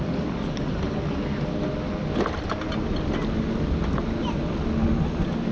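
Electric mobility scooter running along a paved path: a steady low rumble, with a faint steady hum setting in about three and a half seconds in.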